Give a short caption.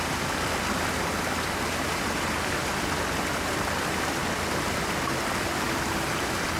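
Steady rush of flowing water where rice-field runoff discharges into a swift river.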